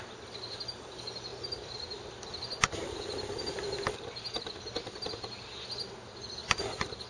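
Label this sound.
insect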